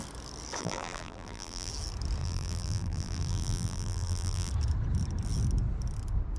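Spinning reel being wound in against a hooked trout on a bent ultralight rod, its gears whirring steadily, over a low rumble.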